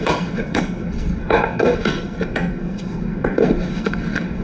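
Plastic garlic powder jar being tapped and shaken over a pot to get the powder out: about seven irregular sharp taps and knocks, spread unevenly over a few seconds.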